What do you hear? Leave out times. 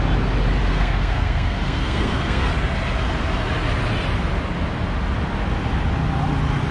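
Steady road traffic passing close by: cars, auto-rickshaws and motorcycles, with engine and tyre noise.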